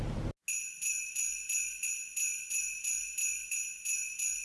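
Sleigh bells jingling in a steady, even beat, about three shakes a second, starting after a brief silence about half a second in.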